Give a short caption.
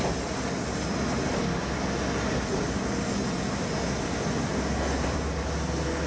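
Kanto Railway KiHa 532 diesel railcar running along the line, heard from inside the cab: the diesel engine's drone mixed with the noise of wheels on rails.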